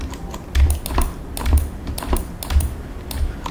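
Irregular clicking and tapping of computer keys and mouse at a desk, with soft low thumps in between.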